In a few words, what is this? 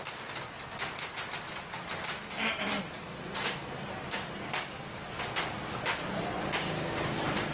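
knocking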